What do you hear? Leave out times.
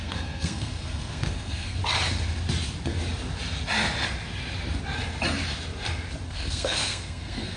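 Heavy breathing of two grapplers under exertion.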